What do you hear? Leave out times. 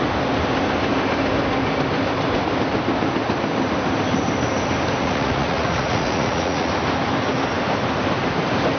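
Loaded auto-rack freight cars rolling past on steel wheels: a steady, continuous sound of wheels running on the rails.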